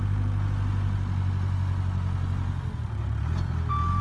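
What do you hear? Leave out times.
1989 Case 580K backhoe's four-cylinder diesel engine running steadily while its loader and stabilizer hydraulics are worked.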